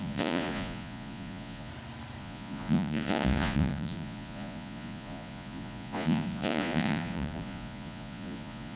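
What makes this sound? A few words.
softball bat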